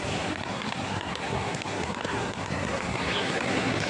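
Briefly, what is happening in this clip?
Consumer fireworks going off: a dense, steady crackle of many small pops, with a few short rising whistles from rockets climbing.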